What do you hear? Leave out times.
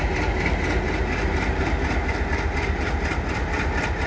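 ALCo diesel locomotive engine running with a fast, even throb as it hauls passenger coaches past.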